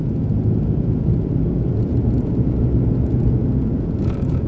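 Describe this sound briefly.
Car interior noise while driving: a steady low rumble of engine and tyres on the road.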